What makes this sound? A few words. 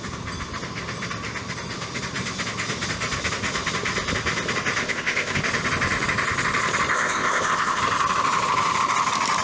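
miniature train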